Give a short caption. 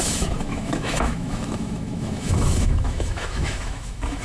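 Cardboard box being worked open by hand: scattered scrapes, rustles and light knocks as the lid and inner flaps slide and fold.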